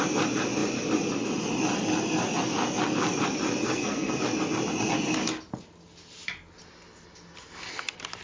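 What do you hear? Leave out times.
Handheld gas torch flame burning with a steady hiss, passed over wet acrylic pour paint to pop air bubbles and bring out the pearl white.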